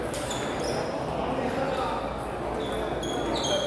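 Table tennis ball being hit back and forth in a rally: a series of short, sharp clicks of the ball on paddles and table, over the steady background noise of a hall with other games and voices.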